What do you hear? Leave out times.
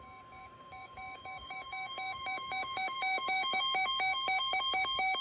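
NOAA weather alert radio going off for a severe thunderstorm warning.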